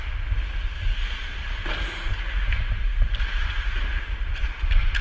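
Ice skate blades scraping and carving across rink ice in a steady hiss over a low rumble, with a few sharp clicks of hockey sticks and puck during play.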